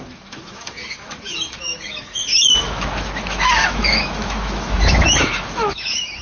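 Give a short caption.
Wild birds calling with short, high chirps and squawks in three separate stretches with quiet gaps between.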